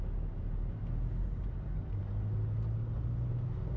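Semi truck's diesel engine running, heard from inside the cab as a continuous low rumble; about two seconds in, a steady low drone joins it.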